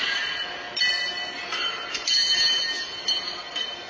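Pitched horseshoes clanking against steel stakes and other shoes: several sharp metallic clanks, each ringing on, in a large echoing arena.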